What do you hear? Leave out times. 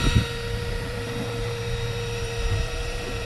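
An engine running steadily aboard a fishing boat.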